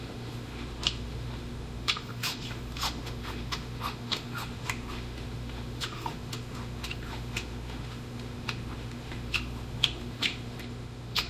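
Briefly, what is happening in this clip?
Close-miked eating of sticky barbecue-sauced beef rib meat: chewing, with frequent wet smacks and sharp clicks of lips and saucy fingers, scattered unevenly.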